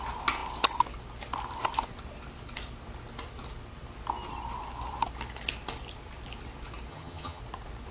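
A dog chewing a Pork Chomps pork-skin chew: irregular crunching clicks, the loudest about half a second to a second in.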